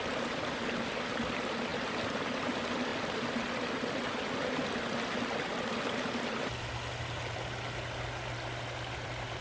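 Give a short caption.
Water from a backyard pondless waterfall, spilling and splashing steadily over stone ledges into a rocky stream bed.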